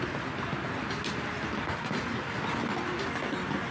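Horse cantering and jumping on a sand arena: a run of irregular sharp knocks, hoofbeats, from about a second in, over a steady outdoor rumble.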